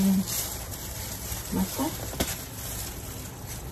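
A few brief spoken words, with a single sharp click about two and a half seconds in, over a steady low hum.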